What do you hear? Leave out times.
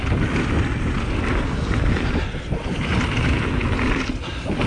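Mountain bike riding fast down a dirt trail: a steady rumble of tyres on the ground and wind buffeting the microphone, with frequent sharp knocks and rattles as the bike hits roots and rocks.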